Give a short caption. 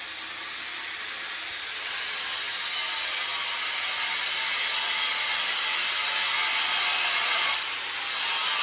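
Angle grinder grinding the steel armour hull of a tank, its pitch wavering as the disc bites under load.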